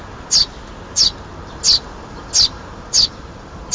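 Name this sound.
sparrow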